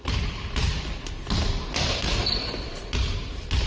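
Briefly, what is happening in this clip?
A basketball being dribbled on a sports-hall floor.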